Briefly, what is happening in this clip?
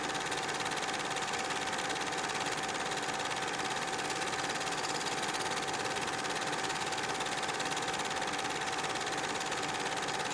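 Super 8 film projector running: a steady mechanical whir with a constant tone through it.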